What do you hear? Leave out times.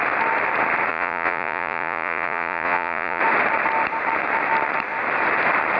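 Morse code (CW) beacon from the VO-52 amateur satellite's Dutch transponder, received on a Yaesu FT-817: a single steady tone keyed on and off in dots and dashes over loud receiver hiss. The hiss dips briefly several times.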